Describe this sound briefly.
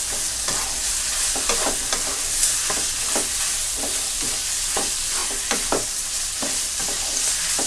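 Pork belly and onions sizzling in a nonstick wok while a wooden spatula stirs them, scraping and knocking against the pan in irregular strokes.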